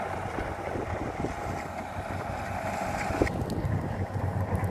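Kubota combine harvesters running steadily at a distance, mixed with wind noise on the microphone. About three and a half seconds in the sound cuts to a lower wind rumble.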